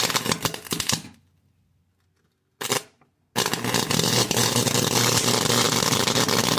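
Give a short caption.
High-voltage electric arcing between two metal probes on a circuit board: scattered sharp snapping sparks, a few short louder bursts.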